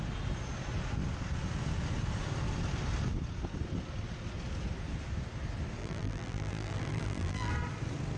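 Urban street traffic heard from a moving motorbike: a steady low rumble of scooter engines and traffic, with a short horn beep near the end.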